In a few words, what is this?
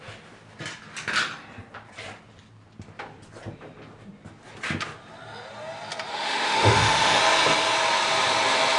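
heat gun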